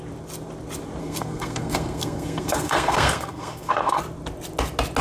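Hands patting and slapping raw ground-meat meatloaf into shape in a metal baking pan. It starts with a few scattered pats about two and a half seconds in, then becomes a quick run of slaps, three or four a second, near the end.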